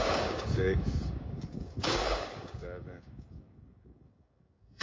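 AR-15-style rifle firing three single shots, spaced about two to three seconds apart, each with a short echoing tail.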